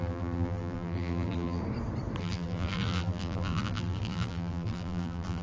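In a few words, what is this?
ambience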